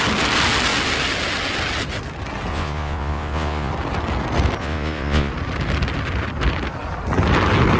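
Road and wind noise from a moving vehicle on an expressway: a steady rush of tyres and wind over a low engine drone, with wind buffeting the microphone. The noise swells louder near the end as the road passes under an overhead structure.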